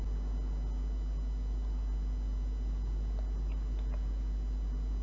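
Steady low electrical hum with a faint hiss under it, unchanged throughout, with a few faint clicks about three and a half seconds in.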